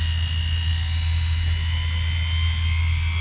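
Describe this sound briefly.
INGCO mini die grinder (rotary tool) switched on.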